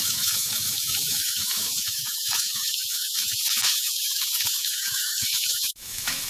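Chopped onions frying on high heat in a little sesame oil on a cast-iron dosa tawa: a steady high sizzle with scattered crackles. It breaks off abruptly about five and a half seconds in, then returns fainter.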